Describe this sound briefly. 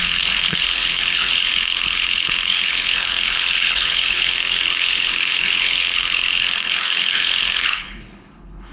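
Electric dog grooming clipper running with a steady high buzz as it shaves through a matted coat.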